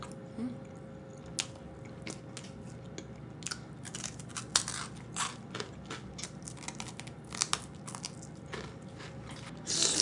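Close-miked chewing of a corn dog's pork sausage: wet mouth sounds with many short, sharp crunchy clicks, thickest in the middle. Near the end comes a loud hiss lasting about a second.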